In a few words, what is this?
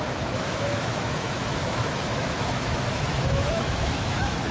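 stream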